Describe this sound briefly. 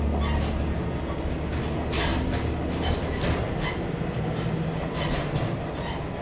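Train running along the track, heard from inside the passenger car: a steady rumble of wheels on rail.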